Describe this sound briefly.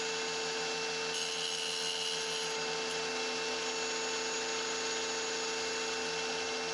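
Small wet tile saw running with a steady whine, its blade grinding through a small piece of rock fed into it to cut a die.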